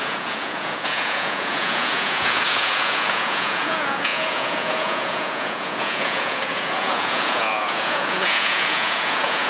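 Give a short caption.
Echoing din of an ice hockey game in a rink: spectators' voices mixed with skating and play noise, cut by repeated sharp knocks of the puck and sticks against the boards.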